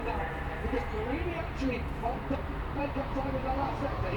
Silverstone Circuit, Towcester, UK - british motorcycle grand prix 2022 ... moto grandprix ...
british motorcycle grand prix 2022 ... moto grand prix qualifying two ... outside of copse ... dpa 4060s clipped to bag to zoom h5 ...